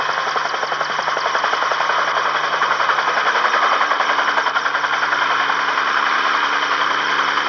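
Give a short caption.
Rescue helicopter's rotor beating and turbine whining as it comes in to land, with a steady high whine over a fast rotor beat.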